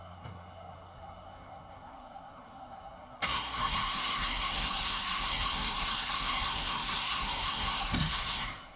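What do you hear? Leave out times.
Twin-turbo Viper V10 turned over on its starter without firing, in three cranks.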